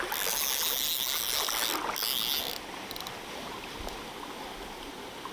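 Shallow river water rippling and sloshing around wading legs, with a rustling hiss from about a half to two and a half seconds in.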